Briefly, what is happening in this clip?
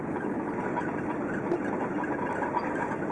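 Airbus A330 cabin noise during the landing rollout: a steady rumble of the landing gear rolling on the runway mixed with engine noise, heard from inside the cabin, with a few light clicks.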